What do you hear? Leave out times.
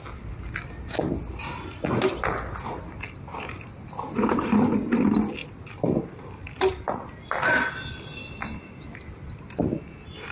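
Sharp, irregular knocks of a tennis racket striking practice balls to feed batting practice, with birds chirping in short runs.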